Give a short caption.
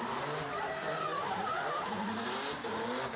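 Drift cars' engines revving hard, rising and falling in pitch as the throttle is worked, with tyres squealing and skidding through slides. The sound breaks off briefly a few times as it jumps from one car to another.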